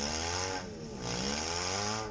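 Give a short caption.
Compact demolition derby car's engine, heard from inside the stripped cabin, revving up and falling back over and over as the throttle is worked, with a few brief drops when it is let off.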